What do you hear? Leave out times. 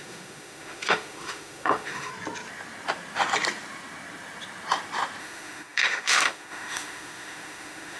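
Hands working a small fabric-covered cardboard box: scattered sharp taps and clicks of card being pressed and fitted.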